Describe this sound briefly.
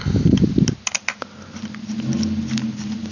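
A screwdriver turning a long screw into an aluminium servo saver on an RC steering servo, with small metallic clicks and scrapes.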